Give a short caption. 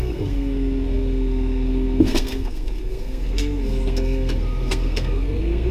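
Caterpillar 966H wheel loader's diesel engine heard from inside the cab, its pitch rising and falling several times as the throttle is worked while driving.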